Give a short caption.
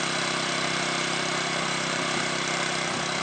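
An engine running steadily at a constant speed, a level drone that does not rise or fall.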